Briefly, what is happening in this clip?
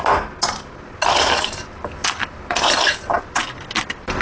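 Metal spoon scooping crushed ice from a ceramic bowl into a glass and pressing it down, in quick runs of crunchy scrapes and clinks of spoon on glass and ice.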